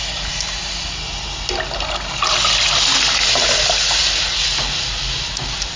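Lassi (thinned yogurt) pouring in a steady stream into a steel pot of liquid kadhi mixture, a continuous splashing trickle that eases off a little near the end. A few faint clicks sound over it.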